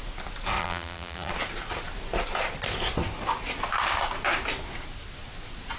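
Foam board strips being handled and pressed down onto a base while a hot glue gun is used: a few short, faint scrapes and rubs, one about half a second in and a cluster of them a little later.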